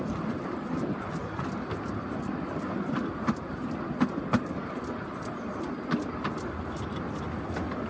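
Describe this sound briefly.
Steel wheels of a narrow-gauge bogie flat wagon rolling along the rails, a steady rumble with scattered sharp clicks and knocks.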